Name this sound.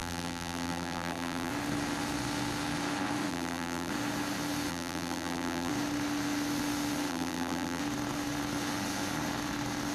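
welder, fume extractor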